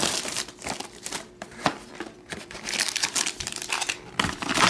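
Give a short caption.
Clear plastic shrink wrap torn off a trading-card box and crinkled in the hands, in uneven bursts of tearing and crinkling. Cardboard and foil are handled as the box is opened and its pack taken out.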